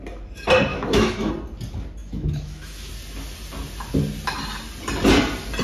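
Cutlery clinking and scraping on dinner plates during a meal, with several sharp clinks.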